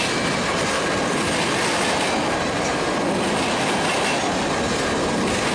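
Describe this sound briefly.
Freight train tank cars rolling past close by: a steady rumble with the wheels clattering over the rail joints and crossing, and a thin high wheel squeal held faintly under the noise.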